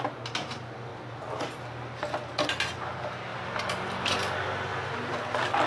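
Hands handling objects on a workbench: a scattered series of light clicks and knocks, with cardboard packaging and a tablet being picked up and moved, over a steady low hum.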